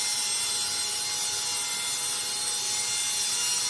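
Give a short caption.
Electric drill spinning a 3500-grit polishing pad against a wet marble countertop: a steady motor whine over a high hiss of the pad rubbing the stone, the final polishing step.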